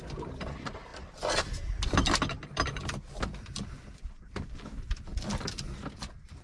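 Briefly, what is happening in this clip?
Fishing rod and tackle handled right at the microphone: irregular clicks, knocks and rattles over a steady low background noise.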